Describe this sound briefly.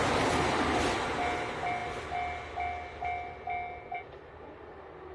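The tail end of a JR Hokkaido KiHa 261 series diesel express train passes over a level crossing.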